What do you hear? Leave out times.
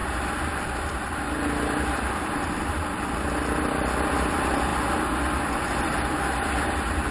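KTM 690 Enduro's single-cylinder engine running as the motorcycle is ridden along a dirt trail, a steady rumble that grows a little louder over the stretch.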